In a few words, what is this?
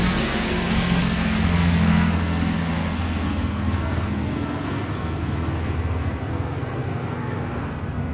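gong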